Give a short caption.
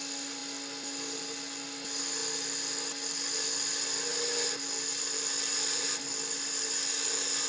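Wood lathe running with a steady hum while a hand-held turning tool cuts into the spinning wood.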